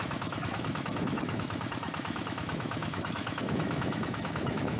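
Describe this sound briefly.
Single-cylinder diesel engine of a two-wheel hand tractor running steadily, a loud, rapid, even chugging.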